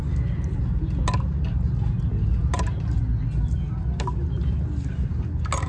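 A metal spoon clinking against a jar of chili sauce as it is spooned over a bowl of noodle soup: a few sharp, separate clicks a second or more apart, over a steady low rumble.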